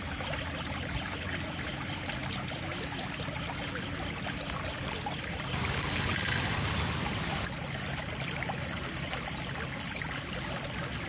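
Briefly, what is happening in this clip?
Steady flowing water of a stream.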